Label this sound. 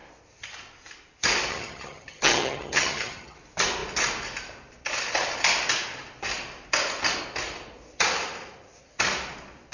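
wooden dummy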